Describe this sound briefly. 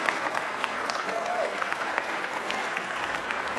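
A roomful of guests clapping steadily, the claps blending into a dense, even applause.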